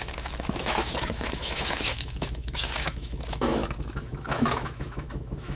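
Hockey card pack wrappers being torn open and crinkled, in a string of irregular rustling bursts.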